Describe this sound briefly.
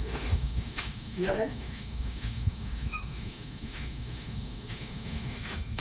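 Insects droning steadily at a high pitch.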